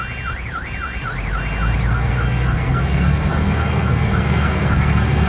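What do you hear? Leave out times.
Komatsu D20P mini crawler bulldozer working.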